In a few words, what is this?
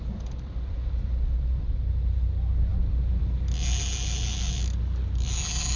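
fishing reel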